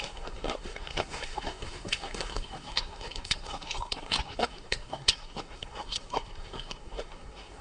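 Close-miked chewing of raw shrimp: a dense, irregular run of wet clicks and small crunches.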